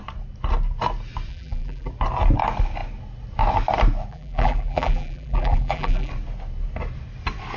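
A Victorinox Swiss Army knife's lever-type can opener cutting around the lid of a small empty tin can: a series of short, irregular metal-cutting strokes, about two a second, as the hooked blade is levered along the rim and pushed through the lid.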